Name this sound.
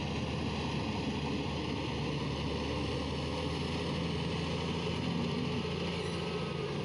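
diesel engine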